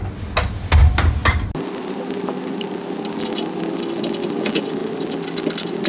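Metal parts clicking and knocking as a toothed gear is handled and fitted onto the side frame of a Scott Bonnar cylinder mower. One sharper knock comes about a second in. About one and a half seconds in, the background changes suddenly to a steady hum, and lighter scattered clicks follow.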